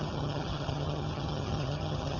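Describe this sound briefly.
Inside a moving car's cabin in rain: steady engine and tyre noise on a wet road with a constant hiss.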